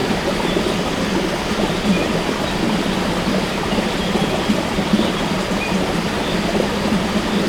Zatolmin, Tolmin, Slovenia - Source of river Tolminka
Water from source of river Tolminka flowing in a stream, birds
Recorded with ZOOM H5 and LOM Uši Pro, Olson Wing array.
Slovenija, 31 May, 09:08